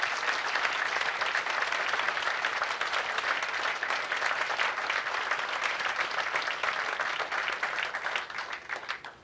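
Audience applauding steadily, dying away in the last second.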